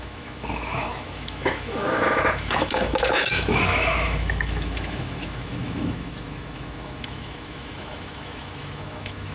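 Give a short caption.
Small metal handling sounds of pliers gripping and twisting a bent clock arbor to work its lantern pinion off.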